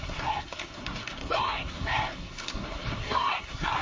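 Indistinct shouted calls, short and rising and falling in pitch, coming every second or so, over low wind buffeting on the microphone and the wash of a racing rowing boat.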